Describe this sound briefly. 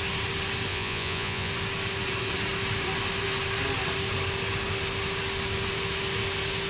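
Cutting torch of a CNC gantry profile-cutting machine burning through steel plate: a steady, even hiss with a constant hum beneath it.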